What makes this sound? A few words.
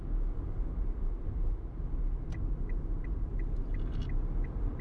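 car indicator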